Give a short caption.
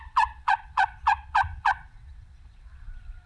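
Turkey yelps from a hunter's turkey call.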